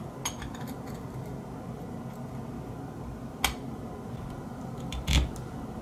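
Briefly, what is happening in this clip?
Small metal clicks and taps as the cover plate is fitted onto the crankcase of a Teching 5-cylinder radial engine model.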